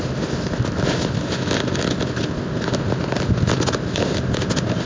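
A black plastic mailer bag and a printed plastic pouch of cat litter crinkling and rustling as they are unwrapped by hand, with many small sharp crackles.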